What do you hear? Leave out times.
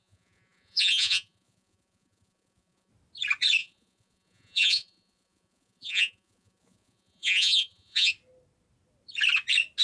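Budgerigar chirping and warbling in short high calls.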